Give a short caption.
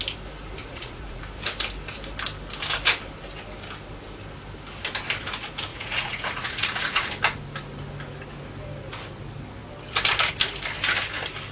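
Small plastic measuring spoon and foil yeast sachet being handled while yeast is measured out: light clicks and crinkling in three short clusters.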